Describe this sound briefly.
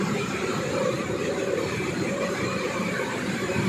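Steady, dense mechanical noise of a 120 bottles-per-minute production line and its air conveyor running, with no clear rhythm.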